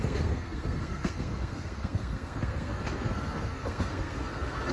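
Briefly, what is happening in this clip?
Passenger train of 12-series coaches hauled by an ED75 electric locomotive running along the track: a steady low rumble with irregular clicks of the wheels crossing rail joints.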